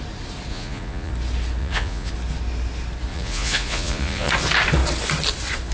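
Meeting-room background: a steady low hum, louder from about a second in, with scattered rustling and small knocks of papers being handled, busier in the last three seconds.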